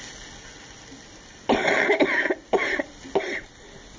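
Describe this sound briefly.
A person coughing in a fit.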